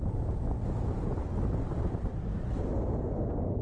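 Wind buffeting the microphone over the low, steady rumble of a Jeep Wrangler JK driving across soft desert sand.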